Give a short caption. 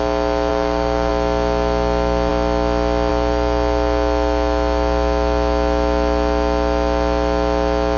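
Steady electrical mains hum: a low hum with a buzz of higher tones above it, unchanging, with nothing else heard.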